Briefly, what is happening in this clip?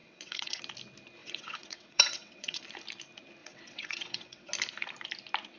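Spoon stirring chicken pieces through a thick yogurt-and-spice marinade in a glass bowl: irregular wet squelches and clicks of the spoon against the glass.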